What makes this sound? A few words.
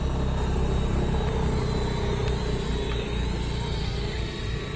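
drone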